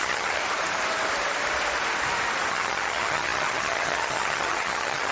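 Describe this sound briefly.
An audience applauding: dense, steady clapping at an even level.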